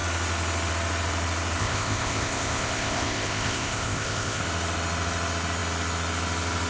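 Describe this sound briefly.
Cook's AC-3667T portable bandsaw sawmill running steadily as its blade saws a board off an oak log.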